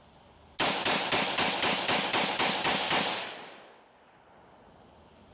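AR-15 rifle fired semi-automatically in a rapid string of about ten shots, about four a second, the last report trailing off for about a second.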